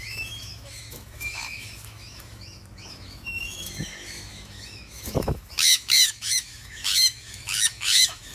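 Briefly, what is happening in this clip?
Sun conures squawking: loud, shrill calls that come in clusters of quick repeats, with softer chirps between the clusters.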